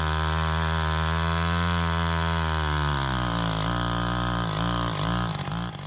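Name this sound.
chainsaw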